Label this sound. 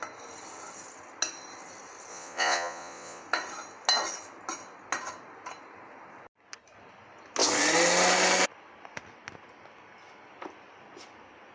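mixer grinder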